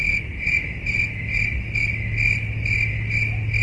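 Crickets chirping steadily, about two and a half chirps a second. It is the stock 'crickets' effect that marks an awkward silence after a joke.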